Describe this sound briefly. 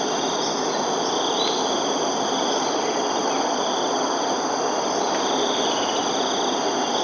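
Outdoor ambience of insects trilling steadily in several high-pitched tones over a steady background hiss.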